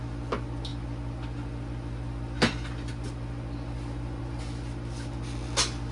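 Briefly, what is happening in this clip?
Kitchenware being handled: a few sharp knocks and clatters of a lid, plate and frying pan.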